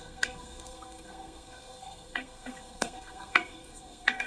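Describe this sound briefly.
Wooden spatula stirring chicken pieces and red lentils in water in a stainless steel pot: soft watery sloshing, with a handful of short sharp taps of the spatula against the steel.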